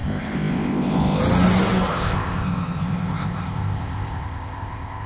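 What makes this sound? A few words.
car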